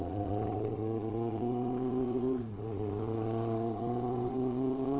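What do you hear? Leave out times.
Kawasaki Z750 inline-four motorcycle engine accelerating hard from a standstill.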